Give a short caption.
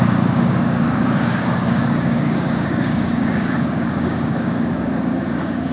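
Amtrak F59PHI diesel locomotive's 12-cylinder EMD 710 engine running under power as it pushes the train away, its steady hum fading gradually as the train recedes.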